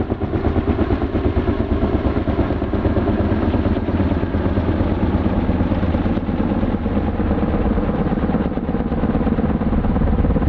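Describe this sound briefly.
Kaman K-MAX helicopter's rotors beating loudly and rapidly overhead as it hovers and lifts a crushed car on a long sling line.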